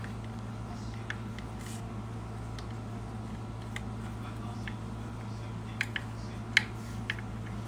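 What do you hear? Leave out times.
Scattered light clicks and taps of a screwdriver turning the fender screw on an electric scooter's front wheel hub, over a steady low hum.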